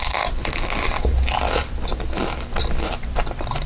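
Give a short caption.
A person biting and chewing crunchy food close to the microphone.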